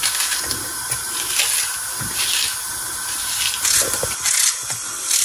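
Small kitchen knife cutting through a raw onion held in the hand, a short crisp cut every half second to second, with the thick chunks dropping into a pot of water.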